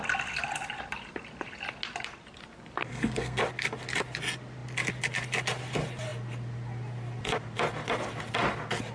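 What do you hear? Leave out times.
Kitchen food preparation. Light rustling and clicks come first.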